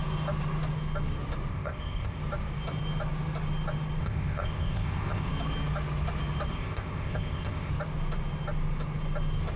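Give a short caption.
A truck's reversing alarm beeps steadily over its diesel engine running at low speed.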